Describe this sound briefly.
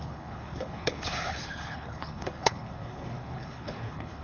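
Tennis rally.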